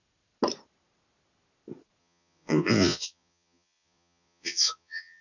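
A man clearing his throat about three seconds in, with a few brief, fainter mouth or movement noises before and after, over video-call audio that is dead silent between them.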